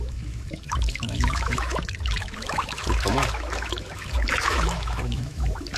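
Shallow pond water splashing and trickling in irregular bursts as a fishing net is worked through it, with the busiest splashing in the middle.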